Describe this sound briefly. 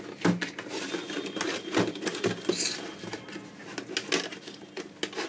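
A cardboard box and its white inner packaging tray being handled and pulled open: a run of small clicks and rustles with a few sharper knocks.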